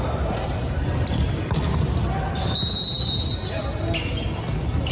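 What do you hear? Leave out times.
Indoor volleyball play in a large, echoing hall: indistinct players' calls and chatter, sharp smacks of the ball being served and hit, and several short high squeaks of shoes on the hardwood court.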